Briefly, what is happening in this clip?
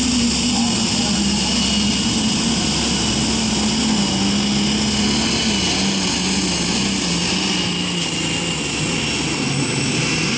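Turbocharged diesel super stock pulling tractor running flat out under the sled's load.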